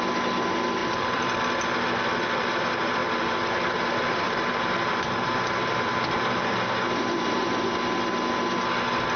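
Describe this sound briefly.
Grizzly G4003G metal lathe running steadily under power, its gear train giving a constant whine, while an insert threading tool cuts a 3/8-16 thread on a bolt in repeated passes. The running noise swells briefly a few times.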